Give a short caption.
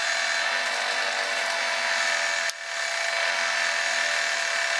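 Benchtop drill press running steadily, a step drill bit boring into a block of walnut.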